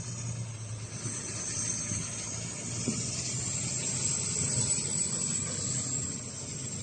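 Diesel engine of a HOWO 6x4 dump truck running as the truck drives off over a dirt yard: a steady low engine hum, with a high whine running over it.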